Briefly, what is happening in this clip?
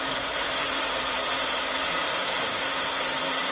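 Radio-controlled Liebherr 946 hydraulic excavator model working, its hydraulic pump and motors giving a steady mechanical whir with a low hum as the boom lifts.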